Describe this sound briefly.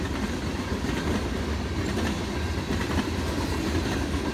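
A CN freight train's tank cars and covered hoppers rolling past at a steady speed: a continuous rumble with the clickety-clack of steel wheels over the rail joints.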